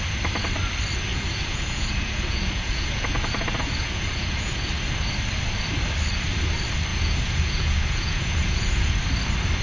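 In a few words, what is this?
cricket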